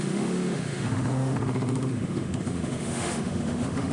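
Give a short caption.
Modified 200cc Honda drag-race motorcycle engines.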